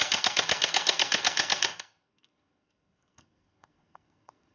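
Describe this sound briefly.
Homemade airsoft turret's electric G36 gearbox firing BBs on full auto.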